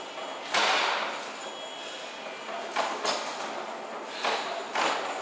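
Thuds and knocks of workout equipment hitting the floor or wall in a gym. The loudest is one sharp impact about a second in, followed by several lighter knocks.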